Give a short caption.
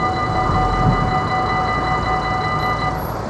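Level-crossing warning bell ringing steadily while the barriers rise after the trains have passed.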